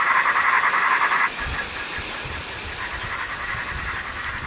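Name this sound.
model train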